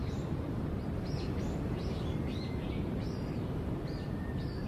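Small birds chirping: about a dozen short, high calls scattered irregularly over a steady background hiss.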